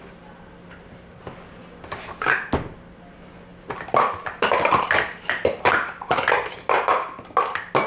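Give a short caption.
Speed Stacks sport-stacking cups clacking in fast runs of sharp plastic clicks as the cups are stacked up into pyramids and brought down again on the mat.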